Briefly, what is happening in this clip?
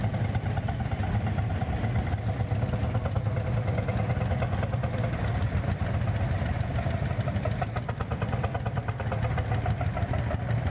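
Lanz Bulldog tractor's single-cylinder hot-bulb two-stroke engine running steadily with a fast, even beat.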